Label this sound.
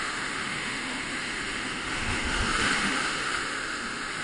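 river rapids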